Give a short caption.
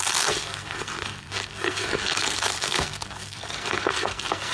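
Soap-lathered car sponge being squeezed and torn apart by hand: wet, crackling tearing with many small sharp crackles.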